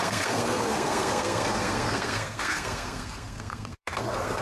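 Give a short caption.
Skateboard wheels rolling over concrete, with knocks and clacks of the board on tricks and landings, in several short takes that cut off abruptly one after another.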